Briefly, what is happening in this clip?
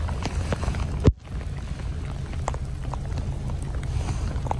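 Steady rain falling on a wet road, an even hiss with scattered drip ticks, over a low steady rumble.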